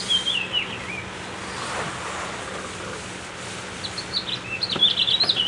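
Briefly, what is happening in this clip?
Birds chirping in three runs of rapid high notes that fall in pitch, over the soft rub of a damp cloth wiping a sanded wooden tabletop.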